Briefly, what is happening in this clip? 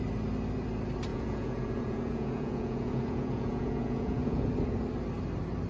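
John Deere tractor's diesel engine running under heavy load, pulling a field cultivator through tillage in a lower gear uphill; a steady, loud drone.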